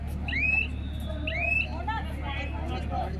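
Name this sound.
chirp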